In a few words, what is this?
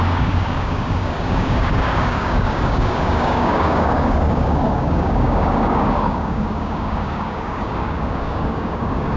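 wind and airliner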